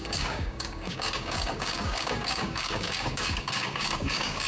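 Ratchet clicking rapidly, about six clicks a second, as a fitting on the turbo pipework is worked.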